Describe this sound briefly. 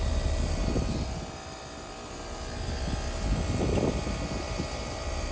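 Heat pump outdoor unit running in heating mode: steady compressor hum and condenser fan rumble.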